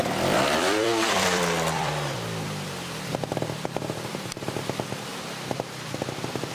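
Trials motorcycle engine revved hard, its pitch climbing and then falling away over a couple of seconds. It then runs lower, with a run of sharp irregular clicks and knocks from about halfway through.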